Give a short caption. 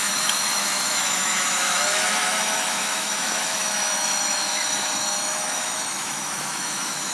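Storm Drone quadcopter's electric motors and propellers buzzing steadily in flight.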